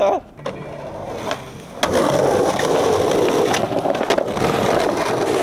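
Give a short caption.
Skateboard wheels rolling on concrete in four separate runs, each a long stretch of rolling noise with sharp clacks of the board striking the ground, and quieter pauses between runs.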